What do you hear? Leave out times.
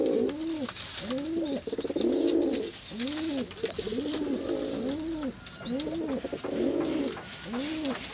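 Dove cooing.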